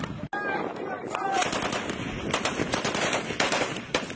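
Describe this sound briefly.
Heavy gunfire: many sharp shots and rapid bursts of automatic fire, one after another, echoing over the town.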